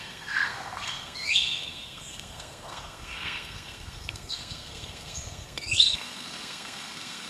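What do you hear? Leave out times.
Superb lyrebird singing.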